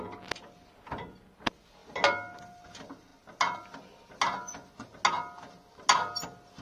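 Under-slung spare-wheel winch being hand-cranked with a rod key to lower the spare tyre: metal clanks and clicks about once a second, each with a short metallic ring.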